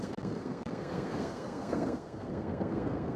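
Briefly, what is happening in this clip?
Wind rushing over the microphone of a camera worn by a skier going downhill, a steady loud rush with brief dips.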